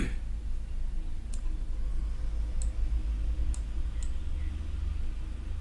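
Four sharp computer-mouse clicks, spaced a second or so apart, over a steady low rumble.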